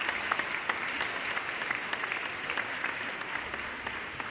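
Audience applause: many hands clapping in a steady patter that thins out slightly near the end.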